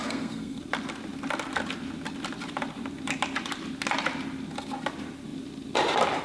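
Small metal clicks and light knocks of AR-15 parts being handled as a magnetic buffer and spring are fitted into the rifle's buffer tube. The clicks are scattered and irregular, and the sharpest come about three and a half and five and a half seconds in.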